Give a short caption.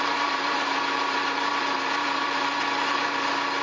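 South Bend metal lathe running steadily, its spindle and chuck spinning a drill bit, with a constant mechanical whine.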